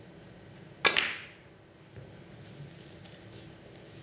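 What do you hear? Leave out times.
Carom billiards shot.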